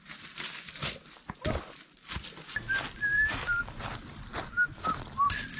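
A hiker's footsteps on a gravel road, with a sharper knock a little under two seconds in. From about three seconds in come a string of short whistled notes, each at a slightly different pitch.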